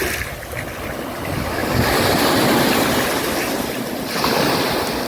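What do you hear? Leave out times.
Small waves breaking and washing up over a sandy shore.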